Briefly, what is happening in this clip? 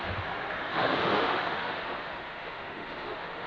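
Small sea waves washing onto a sandy shore.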